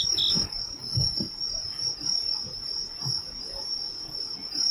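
Crickets chirring in a steady high trill, with a few soft low thumps, the loudest about a second in.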